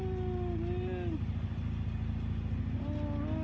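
A car engine idling with a steady low rumble. Over it, a voice holds two drawn-out notes: one lasting over a second near the start, and a shorter one near the end.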